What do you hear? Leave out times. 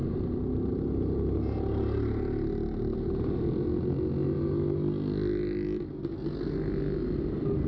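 A procession of motor scooters riding past. Many small engines run and rev over one another in a loud, continuous drone.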